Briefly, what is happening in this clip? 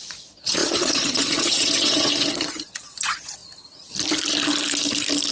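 Fresh cow's milk being poured in repeated pours from a steel cup through a plastic funnel into a bottle.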